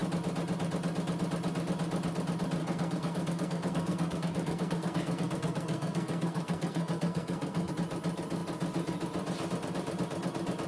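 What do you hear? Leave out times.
CNY E900 computerized embroidery machine stitching a design, its needle going at a steady fast rate under an even running hum. It is a test stitch-out that is running without any trouble.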